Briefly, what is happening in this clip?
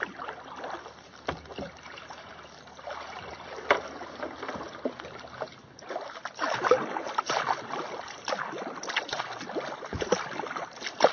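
Kayak paddle strokes in still swamp water.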